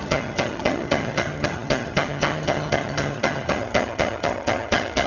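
Mechanical power hammer striking a glowing piece of hot metal between its dies in a fast, even rhythm of about five blows a second, with a steady low hum underneath.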